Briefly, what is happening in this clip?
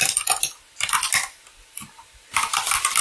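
Computer keyboard typing: rapid keystrokes in three quick bursts.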